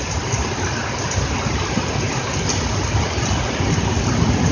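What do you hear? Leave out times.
Rain and gusty wind of a thunderstorm.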